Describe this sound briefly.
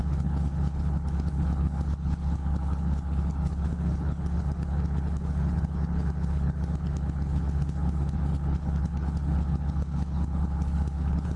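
Single-engine light aircraft's piston engine and propeller droning steadily in flight, heard from inside the cockpit.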